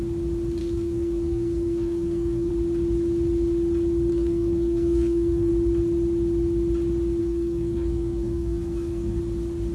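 Steady pure 340 Hz tone from a pair of loudspeakers, with no speech. It swells in loudness around the middle and eases off toward the end as the listening point moves through the two-speaker interference pattern, loudest at the constructive central line.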